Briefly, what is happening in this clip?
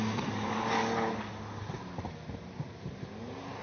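BMW E36 saloon's engine revving hard and dropping back over and over through gear changes and lifts, with several bursts of tyre squeal as the car slides through corners.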